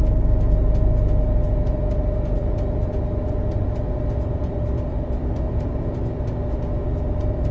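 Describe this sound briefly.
Steady low background hum with a faint steady tone over it and faint, evenly spaced ticks.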